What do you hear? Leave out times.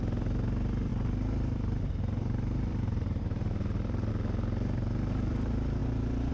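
The single-cylinder engine of a 1992 Aprilia Pegaso 650 running on the move, its pitch wavering up and down with the throttle.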